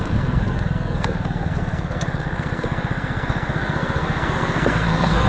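Vespa Primavera scooter's engine running under way, a steady low putter. Near the end it grows louder, with a clearer engine tone.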